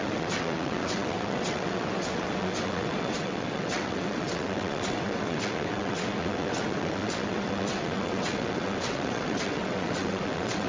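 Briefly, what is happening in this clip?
Loud, steady ship engine-room machinery noise around a running oily water separator.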